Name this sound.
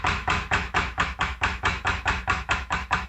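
knocking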